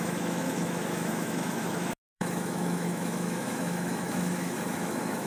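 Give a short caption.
A ride-on lawn mower's engine running steadily while the mower drives along, with a strong, even hum.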